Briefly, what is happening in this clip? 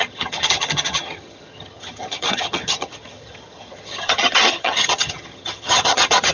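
Sandpaper rubbing over the small metal body shell of a die-cast model car in rapid scratchy strokes, sanding off the old worn paint and rust.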